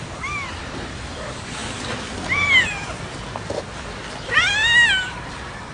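Tabby-and-white domestic cat meowing three times, each call rising and then falling in pitch; the third is the longest and loudest.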